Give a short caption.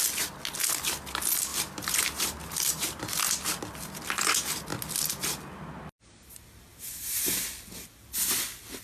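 Slime being squeezed, kneaded and pressed by hand.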